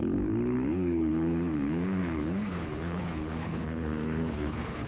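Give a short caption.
Motocross dirt bike engines racing around the track, revving up and backing off again and again so the pitch keeps climbing and dropping.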